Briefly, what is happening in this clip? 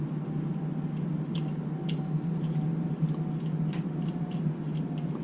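Scattered light clicks and handling noises from putting thread locker on a bolt's threads.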